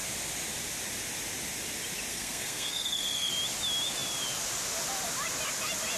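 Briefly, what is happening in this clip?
Muddy floodwater pouring over a stepped concrete weir: a loud, steady rush of falling water.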